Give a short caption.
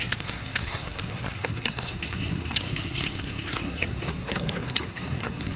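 Close-up chewing of crispy-skinned roasted field rat: many short crunches, crackles and mouth smacks, with meat torn apart by hand.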